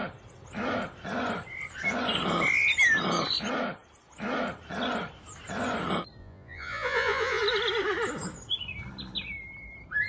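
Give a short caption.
Sheep and goats bleating, many short calls one after another, some overlapping.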